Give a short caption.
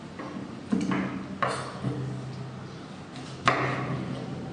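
Kitchen knife chopping down onto a wooden cutting board while dicing a vegetable. About nine sharp knocks come at uneven intervals.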